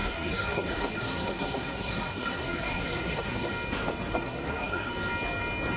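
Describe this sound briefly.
Wagons of a long, heavily loaded container freight train rolling past in a steady rumble, with scattered clicks of wheels over rail joints. Several steady high tones ring through it the whole time.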